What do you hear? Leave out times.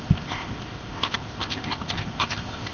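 Pigs eating food off the ground: faint, irregular crunching and smacking of chewing.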